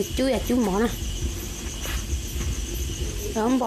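Insects chirping steadily, an even, high-pitched pulsing trill that runs on under people talking.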